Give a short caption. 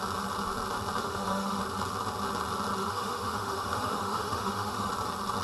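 Steady roar of a Bunsen burner's blue flame with the air hole open, mixed with the fume cupboard's extraction running.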